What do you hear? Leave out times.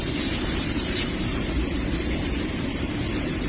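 Steady outdoor background noise.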